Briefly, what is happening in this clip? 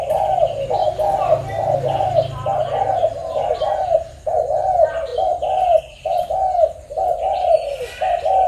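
Spotted dove cooing.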